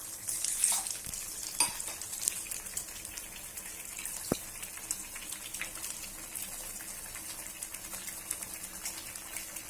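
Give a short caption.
Thick curry gravy simmering and crackling in a pan as a wooden spatula stirs freshly added ground coconut paste into it, with a few light knocks of the spatula against the pan.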